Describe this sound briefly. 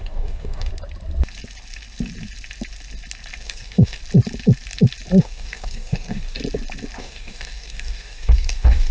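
Underwater sound through a camera housing: a steady hiss with bubbling water.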